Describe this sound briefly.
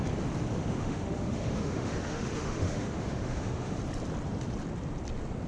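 Surf washing in over a rocky reef at the water's edge, a steady loud rush of water, with wind buffeting the camera's microphone.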